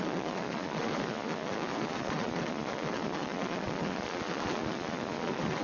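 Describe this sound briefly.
Honda Dio ZX 50 cc two-stroke scooter engine of a road-legal kart running hard at speed, loud and steady, mixed with heavy wind noise on the microphone.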